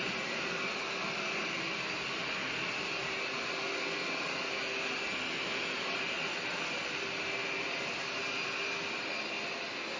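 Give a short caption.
Corded Workhorse upright vacuum running continuously as it is worked over carpet: an even motor noise with a steady hum and a fainter high tone.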